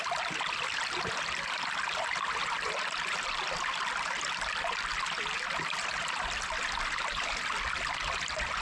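Small forest brook trickling and splashing over rocks: a steady babble of running water.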